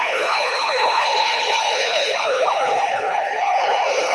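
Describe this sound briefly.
Siren sound in a fast yelp pattern.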